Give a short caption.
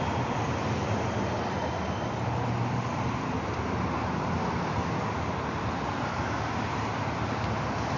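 Steady road traffic on a busy city boulevard: a continuous wash of passing cars and heavier vehicles, with tyre noise and a low engine rumble.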